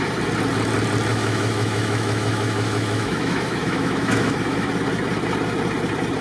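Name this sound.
diesel engine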